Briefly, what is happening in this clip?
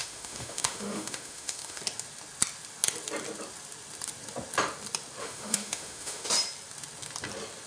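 Whitebait fritter frying in butter in a non-stick pan: a steady sizzle broken by frequent sharp little crackles and pops.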